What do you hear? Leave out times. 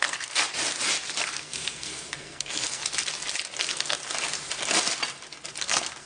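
Crinkling and rustling of puff pastry packaging being unwrapped.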